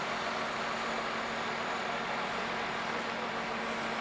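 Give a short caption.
A heavy vehicle's engine running steadily.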